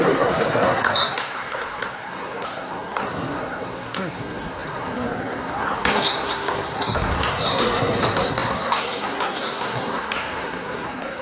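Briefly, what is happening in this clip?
Celluloid-style table tennis ball clicking off paddles and the table in rallies, each hit a sharp tick with a short ringing ping, over a steady babble of voices in the hall.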